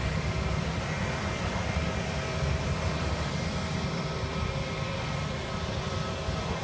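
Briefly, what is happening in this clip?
Jet airliner engines running steadily.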